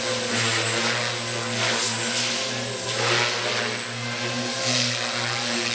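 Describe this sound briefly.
JR Forza 450 electric RC helicopter flying hard 3D manoeuvres: the rotor blades whoosh in repeated swells and the motor whine glides up and down as head speed and blade pitch change, over a steady low hum.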